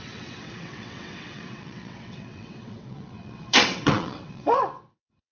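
A barebow recurve with Nika limbs shooting a carbon arrow. After steady background hiss, the bowstring is released with a sharp snap nearly four seconds in, and a second sharp knock follows a moment later. A brief sound with a rising-and-falling pitch comes just before the sound cuts off.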